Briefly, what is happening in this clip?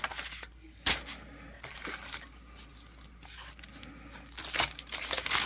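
Plastic packaging bags and paper pages being handled: irregular crinkling and rustling, with a few sharp knocks.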